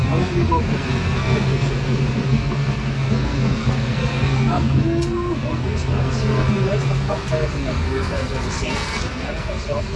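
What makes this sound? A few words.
engine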